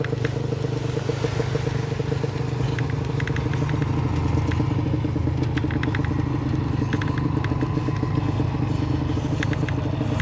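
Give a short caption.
Electric motors and geartrains of RC scale crawler trucks whining steadily as they creep over sand and dirt, with small clicks and scrapes from the tyres.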